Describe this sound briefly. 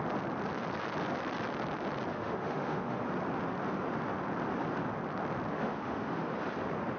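Skiing downhill at speed: steady rushing wind on the camera microphone, mixed with the hiss and scrape of skis on packed snow.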